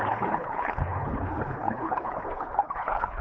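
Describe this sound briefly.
Underwater water noise heard through a GoPro's waterproof housing: muffled swirling and bubbling water with scattered low thuds as the camera is moved through the water.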